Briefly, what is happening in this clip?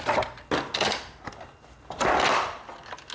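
Toy packaging being handled and torn open: plastic bags crinkling and a cardboard box rustling and tapping in quick, irregular bursts of noise.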